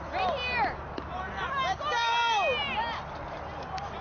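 Several people shouting and calling out, their voices overlapping in drawn-out calls, with a couple of brief knocks about one and two seconds in.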